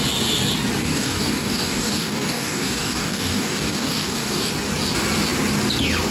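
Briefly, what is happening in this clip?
A handheld rotary tool spins a wire wheel against steel with a high whine.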